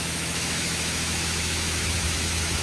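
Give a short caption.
Washworld Razor Edge touchless in-bay car wash at work: a steady hiss of water spraying onto the car over a steady low hum.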